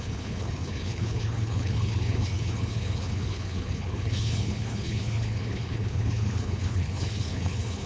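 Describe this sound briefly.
Diesel locomotive engines running with a deep, steady rumble that swells and eases several times.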